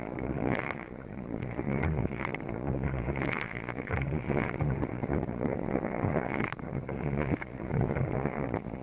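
Strong wind buffeting the microphone in low rumbling gusts, with waves slapping against a plastic kayak's bow and spray splashing over it several times.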